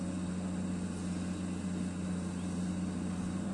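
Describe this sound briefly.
Amphibious excavator's diesel engine running steadily, with a handful of sharp metallic knocks here and there.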